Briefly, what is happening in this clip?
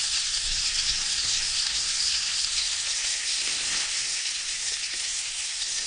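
Trout and grated potato frying in butter in a cast-iron skillet over a campfire.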